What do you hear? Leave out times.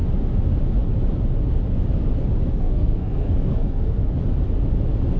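Steady road and engine noise heard from inside a moving car, a low, even rumble.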